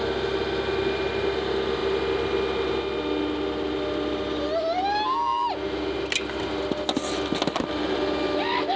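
Single-drum road roller's diesel engine running steadily as the steel drum rolls slowly forward. Partway through comes a cluster of sharp cracks and pops as the drum crushes soda cans.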